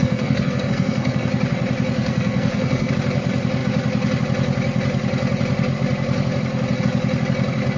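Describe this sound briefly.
2006 Mercury 15 hp outboard motor idling steadily from cold, its leg in a water-filled bin. The engine is still warming up, with the thermostat not yet open.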